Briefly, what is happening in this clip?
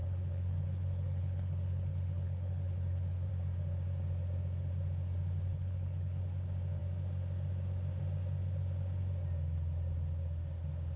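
Jeep driving through soft sand, heard from a camera mounted low on the body beside a tyre: a steady low engine and drivetrain drone.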